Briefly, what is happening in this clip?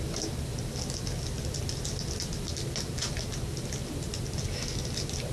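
Crinkling and sharp little clicks of a small plastic toy wrapper being picked at and torn open by hand, in irregular bursts.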